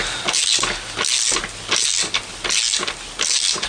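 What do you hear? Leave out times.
Socket ratchet on a short extension, swung back and forth to tighten a 12 mm bolt.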